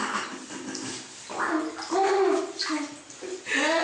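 Water splashing in a bathtub as a toddler's hands wash a rubber duck. The toddler babbles a couple of times, about halfway through and again near the end.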